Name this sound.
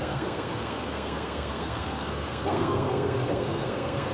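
water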